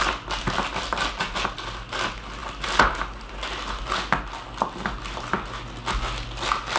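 A plastic snack bag worn over the fingers crinkling in quick, irregular crackles as a sticky mixture is pressed flat into a plastic container.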